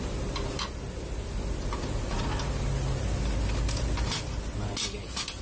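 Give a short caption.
Screwdriver prying at a photocopier's plastic side cover, with scattered sharp clicks and knocks of plastic and metal.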